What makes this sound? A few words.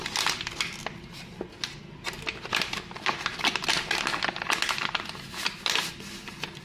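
candy wrapper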